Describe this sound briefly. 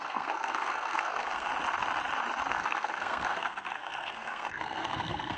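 Toy remote-control car driving on rough concrete: its small electric motor and gears whir steadily as the plastic wheels roll over the grit, with low rumbles now and then.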